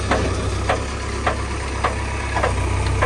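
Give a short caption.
JCB 3DX backhoe loader's diesel engine idling steadily.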